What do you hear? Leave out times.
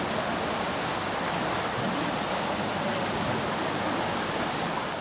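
Loud, steady rush of water at a canal lock.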